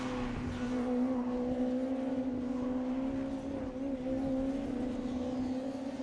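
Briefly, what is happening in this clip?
Touring race car engine running at high revs.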